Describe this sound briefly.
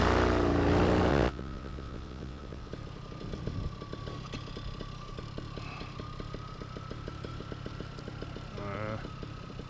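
Paramotor engine and propeller.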